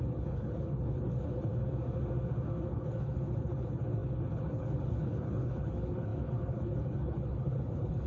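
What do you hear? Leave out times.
Electric S-Bahn commuter train running, heard from inside the carriage: a steady rumble of wheels on track.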